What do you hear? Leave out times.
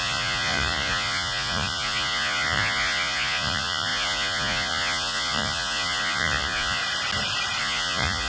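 Southern Pacific 4449 steam locomotive approaching slowly, steam hissing steadily.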